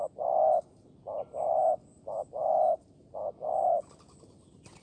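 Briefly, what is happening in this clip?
Spotted dove giving its bowing coo.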